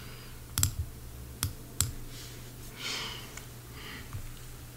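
About four faint, sharp clicks from working a computer's mouse and keyboard, spread over a few seconds, over a low steady room hum.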